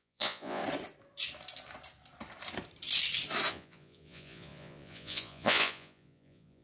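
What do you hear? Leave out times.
Clear packing tape pulled off the roll again and again and pressed down over a paper label on a plastic crate, with rubbing and handling noise from the crate between pulls.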